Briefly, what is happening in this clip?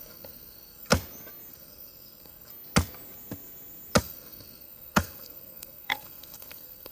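Steel blade of a folding shovel chopping down into grassy turf.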